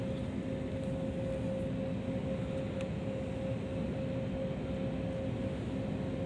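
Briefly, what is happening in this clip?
Cabin noise of a jet airliner on descent: steady engine hum and rushing air.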